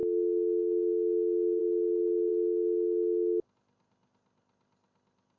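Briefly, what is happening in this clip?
Telephone dial tone: the steady two-tone North American dial tone, held without a break.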